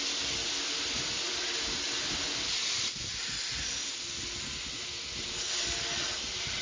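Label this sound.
belt grinder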